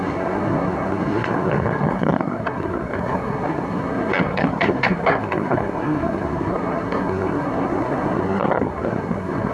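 Sharp knocks of hammering on steel come in quick runs: about six in a row around the middle, a pair a few seconds later and a few more near the end, over a steady low hum.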